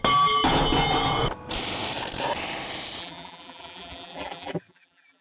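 An abrasive chop saw cuts through steel pipe for about a second, with a ringing whine. Its blade is worn, and the user says it needs replacing. A MIG welder's steady crackling hiss follows for about three seconds, then an angle grinder grinds the steel more quietly about four and a half seconds in.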